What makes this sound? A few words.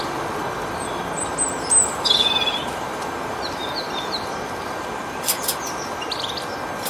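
bird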